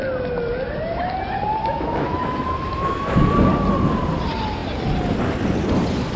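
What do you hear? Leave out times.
Emergency-vehicle siren wailing.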